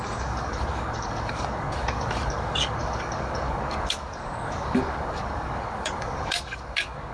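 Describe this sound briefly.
Camp cookware being handled: a stainless steel water bottle and a black metal pot knocking and clinking against each other, the log and a small folding metal stove.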